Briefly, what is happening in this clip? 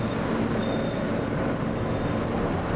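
NYC Subway R160 car running, a steady electric motor whine over wheel and rail noise.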